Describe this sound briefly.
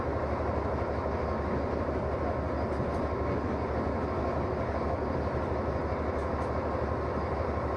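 A class 742 diesel-electric locomotive's six-cylinder diesel engine running steadily, heard from inside the driver's cab as the locomotive travels along the track. The drone stays even throughout, with a faint tick now and then.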